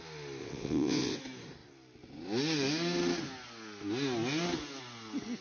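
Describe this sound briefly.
Off-road dirt bike engines revved hard in repeated bursts.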